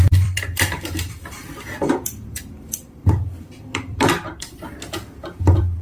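Electric sewing machine stopping, then scattered clicks and rustles as the stitched fabric is shifted and pulled off the machine, with a few brief low hums.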